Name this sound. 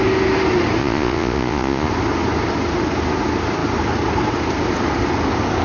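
train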